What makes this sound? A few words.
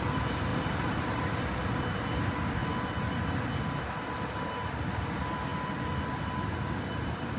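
locomotive blower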